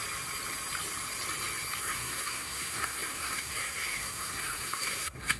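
Stand mixer running steadily, its wire whip churning cream that has broken into butter clumps and buttermilk, with a wet sloshing; it stops shortly before the end.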